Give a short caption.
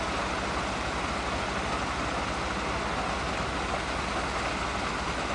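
Fire engine engine idling, a steady hum that does not change.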